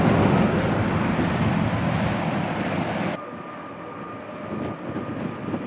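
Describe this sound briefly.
Freight train of covered hopper cars rolling past close by: a loud, steady rolling noise of steel wheels on rail.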